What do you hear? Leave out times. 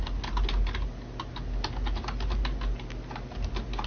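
Typing on a computer keyboard.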